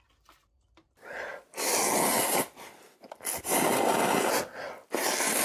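A person letting out three loud, breathy exhalations, each about a second long, like heavy sighs.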